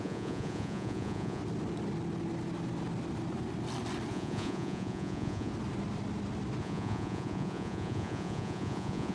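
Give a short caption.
Dirt-track street stock race cars' engines running at low speed, a steady, loud rumble with wavering pitch.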